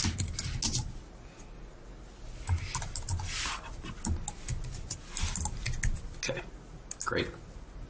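Typing on a computer keyboard: irregular bursts of keystrokes as a line of code is entered. A single spoken word comes near the end.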